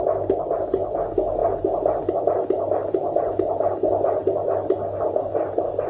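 Unborn baby's heartbeat on a Doppler fetal heart monitor: a fast, rhythmic whooshing throb, a little over two beats a second, with a louder rush near the end.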